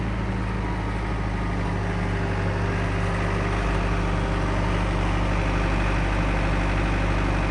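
John Deere tractor's diesel engine running at a steady speed as the tractor drives closer, growing slightly louder.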